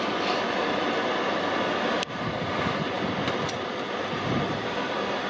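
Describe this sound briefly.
Glassworker's bench torch burning with a steady rushing hiss while glass rods are melted in its flame.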